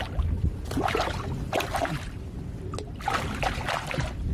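A hooked fish splashing at the water's surface close to the bank, in several short bursts of splashing.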